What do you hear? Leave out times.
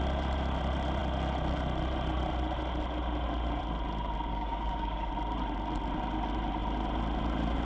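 Engine and road noise of a vehicle on the move, steady throughout.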